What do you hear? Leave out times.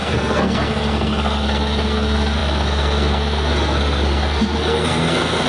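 Diesel engine of a Kobelco hydraulic excavator running steadily under load as the machine swings back from the dump truck.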